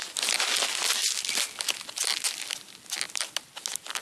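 Rustling, crackling handling noise right at a handheld camera's microphone: a quick run of scrapes and clicks, loudest in the first two seconds and thinning out after that.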